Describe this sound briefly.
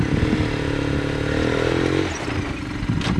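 Arctic Cat Wildcat Sport UTV engine revving in repeated surges and dropping back as the machine crawls up over rock ledges, with scattered knocks and scrapes from the tyres and underbody on the rock.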